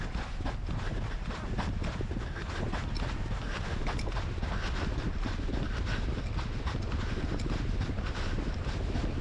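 Heavy wind rumble on the microphone as it moves fast over open sand, with scattered knocks and clicks through it.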